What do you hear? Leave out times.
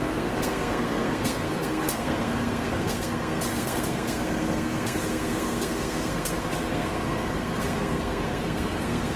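Empty coal train passing, hauled by diesel locomotives.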